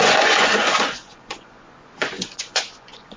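Trading-card pack wrapper crinkling loudly for about a second as it is torn open, then a few light clicks of cards being handled.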